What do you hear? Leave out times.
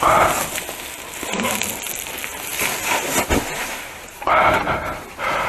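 Sawdust poured from a sack onto a cowshed floor and spread about, giving irregular rustling and scraping.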